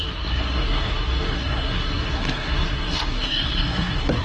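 Two short plastic clicks as a plastic hose quick connector is handled and then set down on a table, the second about four seconds in and louder, over a steady low background rumble.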